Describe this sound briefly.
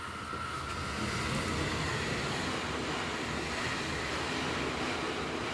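A train passing on the adjacent track, heard from inside the cab of a stopped train.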